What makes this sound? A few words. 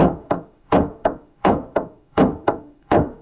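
hammer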